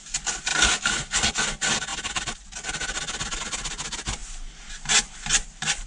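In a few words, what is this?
sandpaper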